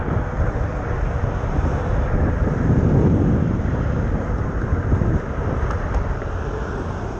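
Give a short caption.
Wind rushing over the microphone of a camera moving along city streets, mixed with the rumble of traffic and wheels on the road. The sound is steady, with a few louder swells.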